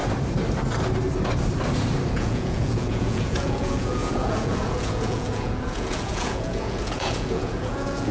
Nova Gorica, Slovenija, Kulandija - Za Nono...
Nova Gorica, Slovenia, 8 June